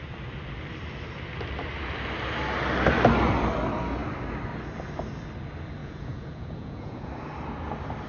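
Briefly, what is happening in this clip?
A car passing close by.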